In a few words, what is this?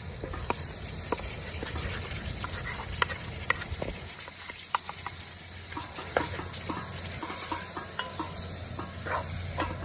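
crickets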